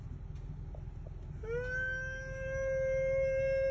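A dog howling: one long, steady howl that rises in about two seconds in and is held at one pitch, over the low rumble of the car it is riding in.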